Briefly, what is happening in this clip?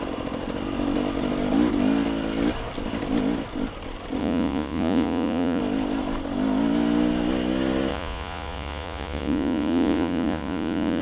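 Dirt bike engine running under load on a trail ride, its pitch repeatedly dropping as the throttle is rolled off and climbing again as it is opened.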